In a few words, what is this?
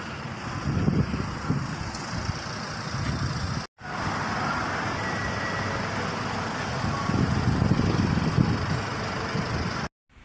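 traffic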